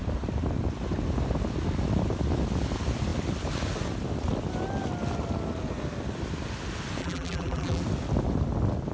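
Shallow surf washing and fizzing around wading feet at the water's edge, with heavy wind buffeting the microphone. A faint, slowly falling whistle-like call sounds about four and a half seconds in.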